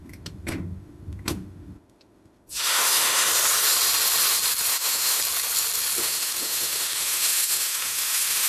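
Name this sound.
frying food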